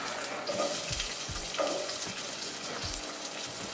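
Chopped onion and garlic frying in hot oil in a stainless steel pot: a steady sizzling hiss as the onion pieces go in.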